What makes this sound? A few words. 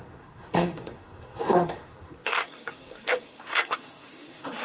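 carving knife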